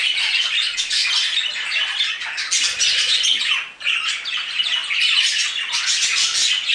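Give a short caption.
A flock of budgerigars chattering without a break, many short calls and chirps overlapping.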